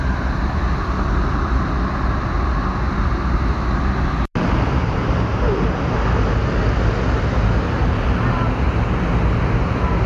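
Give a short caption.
Water pouring over a low stone mill-dam spillway.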